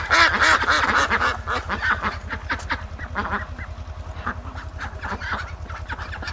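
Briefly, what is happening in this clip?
Ducks calling.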